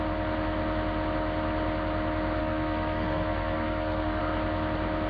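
Steady electrical hum over a low hiss, the background noise of a webcam's built-in microphone.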